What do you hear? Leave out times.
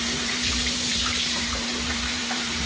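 Bathroom sink faucet running steadily as water is splashed onto the face to rinse off cleanser.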